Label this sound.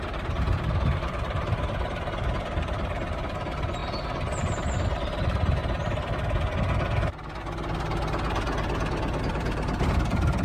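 tractor engine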